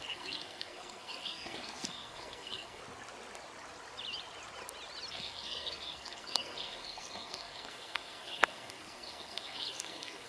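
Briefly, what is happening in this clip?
Shallow river running over rocks, with many birds chirping throughout.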